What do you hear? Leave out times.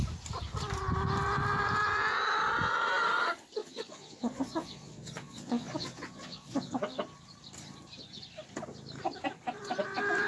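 Cheonggye hens clucking as they feed.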